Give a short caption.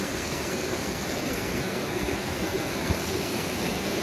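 Steady rushing of a small mountain river flowing over rocks.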